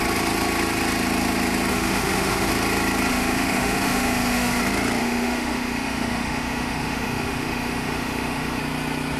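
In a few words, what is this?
sawmill engine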